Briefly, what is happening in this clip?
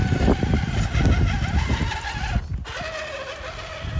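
Electric motor and gearbox whine from RC scale rock crawlers, a Traxxas TRX-6 6x6 among them, crawling over rocks.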